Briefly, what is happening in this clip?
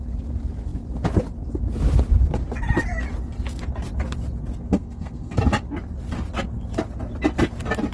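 Scissors snipping zip ties and the e-bike's packing material being handled: a string of sharp clicks and knocks.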